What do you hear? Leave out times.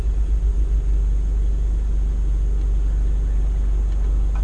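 Car engine idling while the car is stopped, heard from inside the cabin as a steady low rumble.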